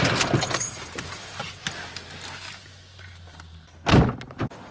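Small clicks and handling noises, then a car door shutting with a heavy thud about four seconds in, followed by a lighter knock.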